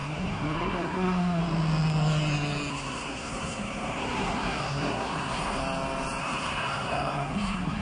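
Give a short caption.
Several cadet karts' small two-stroke engines racing, each one's pitch repeatedly rising as it accelerates and falling as it lifts off for the corners, several engines overlapping at once.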